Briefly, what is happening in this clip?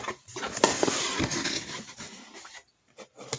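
A cardboard box being opened and the paper items inside handled.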